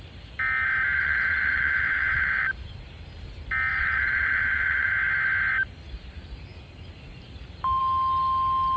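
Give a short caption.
National Weather Service Emergency Alert System tones.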